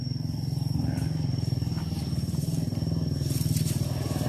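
A small engine running steadily with a low, rapid pulse, and an insect's steady high-pitched call over it.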